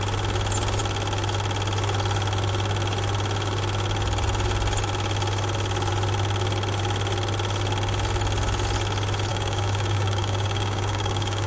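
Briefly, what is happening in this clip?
A steady machine hum: a low drone with constant tones above it, unchanged throughout.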